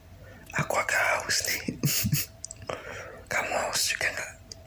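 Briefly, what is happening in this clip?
A man whispering close to the microphone in short phrases, with a few sharp clicks between them.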